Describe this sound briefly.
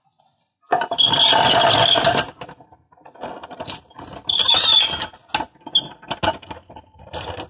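A ratchet strap and other tire-changing gear being handled and cleared away on concrete: metal clicks and clinks from the strap's ratchet and hooks.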